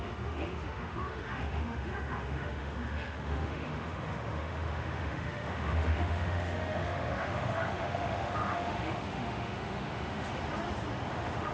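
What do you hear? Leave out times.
Toei Mita Line 6500-series train's traction motors heard from inside the car as it pulls away from a station. A steady whine gives way to several tones rising in pitch together as the train accelerates, over a growing rumble from the running gear.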